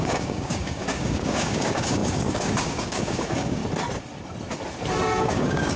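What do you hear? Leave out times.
Passenger train running at speed, heard from aboard a coach: wheels clattering over rail joints with a continuous rumble.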